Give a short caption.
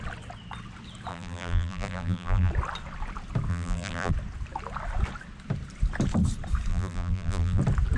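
Double-bladed kayak paddle stroking through river water, dipping and splashing with scattered sharp knocks, over a low rumble of wind on the microphone.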